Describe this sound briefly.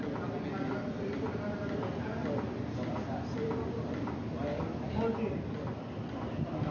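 Chest compressions on a CPR training manikin: a steady rhythm of faint clicks as the chest is pushed down again and again. People are talking over it throughout.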